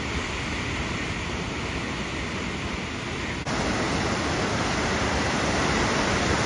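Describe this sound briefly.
Ocean surf: a steady wash of breaking waves, with wind buffeting the microphone.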